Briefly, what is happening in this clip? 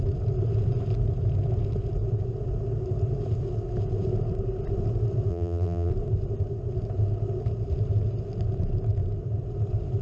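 Steady rumble of gravel bike tyres rolling on a dirt-and-gravel road, with the ride's vibration carried through the mounted GoPro.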